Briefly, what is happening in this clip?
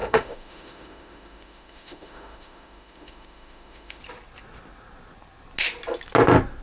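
A few sharp knocks and clacks of things being handled and set down on a workbench.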